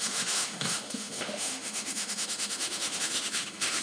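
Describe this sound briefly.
Palms rubbing and smoothing a glued paper print flat against foam board: a soft, steady papery swishing made of many quick strokes.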